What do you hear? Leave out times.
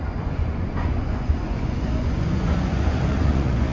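Hiroshima Electric Railway 700-series streetcar running slowly along the station tracks: a steady low rumble.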